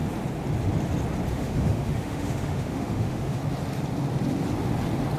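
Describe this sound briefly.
Wind blowing across the microphone outdoors.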